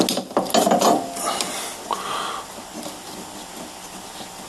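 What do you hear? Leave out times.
Metal clicks and clinks of locking pliers being worked on the snowmobile's drive sprocket.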